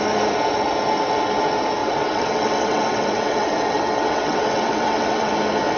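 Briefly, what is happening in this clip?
Hot-air popcorn maker's fan motor running steadily, blowing hot air over the kernels in its chamber.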